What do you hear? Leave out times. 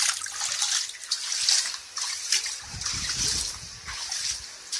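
Shallow water in an inflatable paddling pool splashed and sloshed by hand: a quick, irregular patter of small splashes and drips.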